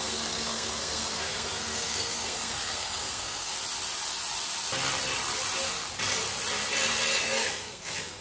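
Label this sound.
electric ratchet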